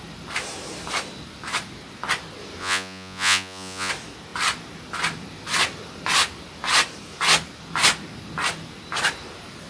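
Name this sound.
paintbrush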